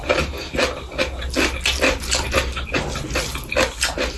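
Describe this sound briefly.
Close-up eating sounds: wet chewing and lip-smacking of rice and curry eaten by hand, with fingers squishing and mixing rice on the plate, in many short clicks and a few longer wet stretches.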